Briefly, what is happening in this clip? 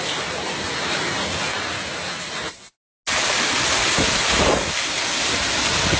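Downburst storm wind and heavy rain, a loud steady rush with wind buffeting the microphone and a few short thumps.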